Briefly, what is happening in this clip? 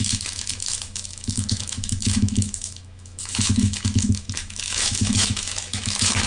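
Foil wrapper of a Select Soccer 2016/17 hobby pack being torn open and crinkled by hand, a series of irregular crackling rips.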